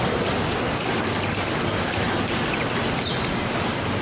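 Hoofbeats of an American Quarter Horse loping on soft arena dirt, a loose run of muffled footfalls.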